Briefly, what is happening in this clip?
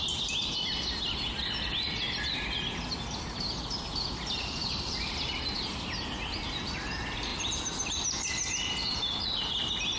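Birds chirping and twittering in a continuous chorus.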